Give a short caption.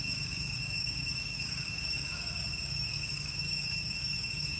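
Steady high-pitched drone of insects, cicadas or crickets, holding one pitch without a break, over a low background rumble.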